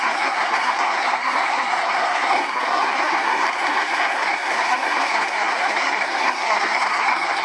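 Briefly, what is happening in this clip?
Tractor engine running steadily at idle.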